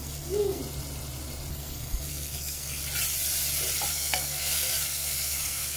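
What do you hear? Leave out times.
Food sizzling and frying in hot oil in a pot while being stirred with a wooden spatula, over a steady low hum.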